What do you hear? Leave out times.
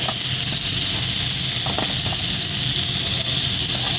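Beef and tomato sauce sizzling in a frying pan while a spatula stirs it, with occasional scrapes and knocks against the pan.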